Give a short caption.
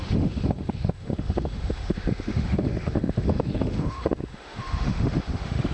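Wind buffeting the microphone in uneven gusts, with a few faint short chirps over it.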